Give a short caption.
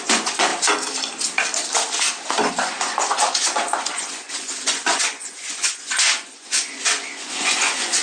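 Steel shovel blade scraping and clinking on a cement floor as wet cement mortar is shoveled and spread for a floor screed, a quick irregular run of scrapes and knocks.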